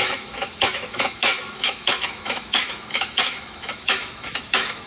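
Hydraulic shop press working to push a worn brass bushing out of a cast-iron pitman bearing block: a run of sharp clicks, about three a second.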